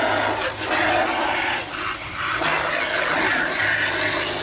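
A jet of water from a hose spray nozzle hitting a car's mud-caked wheel arch and splashing. Under it is the steady low hum of the 12 V diaphragm pump feeding the hose.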